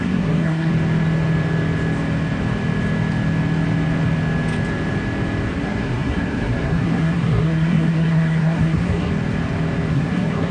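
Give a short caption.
Cabin noise inside an Airbus A380-800: a steady drone from its four Rolls-Royce Trent 900 engines and the air conditioning.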